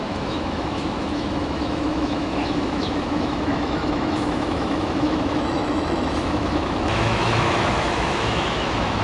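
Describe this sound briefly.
Steady road traffic noise, a continuous rumble and hiss with faint engine hums in it.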